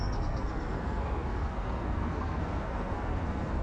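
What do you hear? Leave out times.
Class 158 diesel multiple unit pulling away, its engines and wheels on the rails a steady rumble.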